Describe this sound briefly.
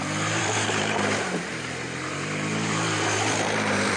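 Kymco 150 quad's single-cylinder engine revving up and down in four or five surges as the quad slides on dry leaf litter, the tyres churning up a crunching hiss of leaves with each burst.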